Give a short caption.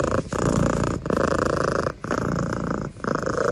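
Siamese cat purring steadily.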